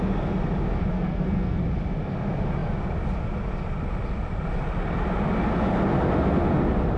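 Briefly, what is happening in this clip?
A car being driven on the road.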